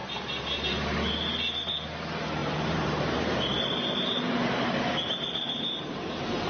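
Cars and SUVs driving past with their engines running over steady road and outdoor noise. A short, high-pitched tone sounds every second or two.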